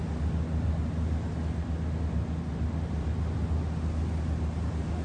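A river cruise boat's engine running with a steady low hum, with water churning and rushing along the hull as the boat moves.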